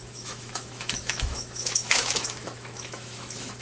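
A pet dog whimpering, over scattered light clicks and rustling, with a louder burst about two seconds in.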